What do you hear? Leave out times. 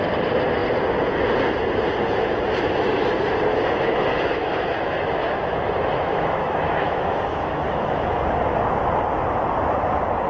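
Airbus A350-900's Rolls-Royce Trent XWB turbofan engines on final approach: a loud, steady jet-engine rumble.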